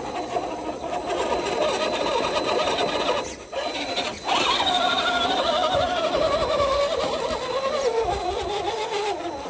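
Electric motor and gears of a radio-controlled rock crawler whining under throttle as it climbs over rocks. The whine drops out briefly about three seconds in, comes back higher a second later, then slowly falls in pitch.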